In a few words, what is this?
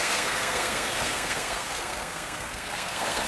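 waves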